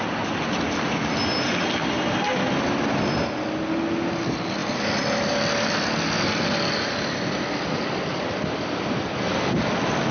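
City bus running at a stop and then pulling away on a wet street, over steady traffic noise. A sharp click comes about two seconds in, and a louder hiss swells and fades around the middle.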